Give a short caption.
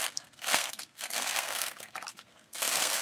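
Thin white wrapping sheet crinkling as it is handled and pulled out of a gift box, in several bursts with short pauses between.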